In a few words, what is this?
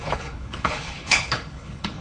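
wire handling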